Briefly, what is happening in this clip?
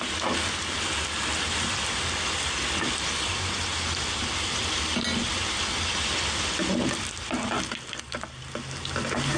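Potato patties sizzling as they fry in oil in a pan, with sharp clicks and scrapes of a metal spatula against the pan as the patties are lifted out.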